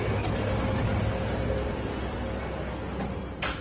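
A door opened by its metal lever handle, with a click about half a second in and a sharper click just before the end, over a steady low hum.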